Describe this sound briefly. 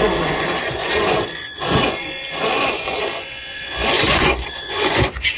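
Electric motor and gear drive of a Traxxas TRX-4 Bronco scale RC crawler whining as it crawls over rock.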